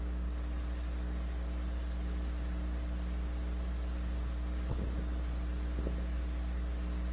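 Steady electrical mains hum with an even hiss underneath, unchanging throughout, broken only by a single sharp click about four and a half seconds in.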